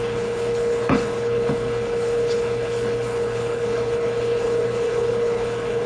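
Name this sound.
tone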